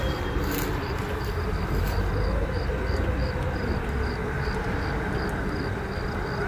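A cricket chirping steadily, a short high chirp about three times a second, over a faint low background rumble.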